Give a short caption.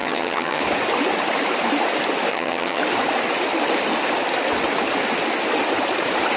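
Shallow stream flowing fast over a stony bed: a steady rush of running water.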